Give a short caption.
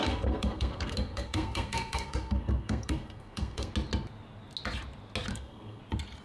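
Chicken eggs knocked against the rim of a ceramic bowl and cracked open: a few separate sharp taps and shell cracks.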